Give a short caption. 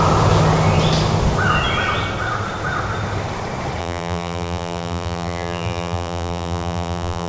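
Wild birds calling in spring woods: short, scattered calls and rising chirps.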